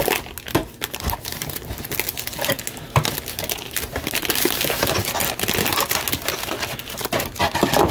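Foil wrapper of a 2018 Panini Prizm football card pack being torn open and crinkled by hand: an irregular run of crackles and rustles.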